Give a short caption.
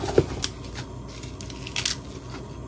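Light food-handling sounds.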